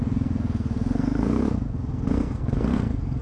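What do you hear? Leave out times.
Sport ATV engine running close to the microphone while riding a dirt trail, its pitch rising and falling with the throttle.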